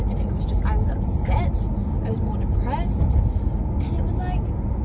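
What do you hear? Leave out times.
Steady low road and engine rumble inside a moving car's cabin, with a woman's voice faintly over it at times.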